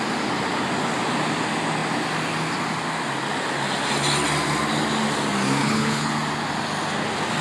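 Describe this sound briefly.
Steady multi-lane parkway traffic with cars passing close by one after another: tyre noise and engine hum that swell and fade as each car goes past.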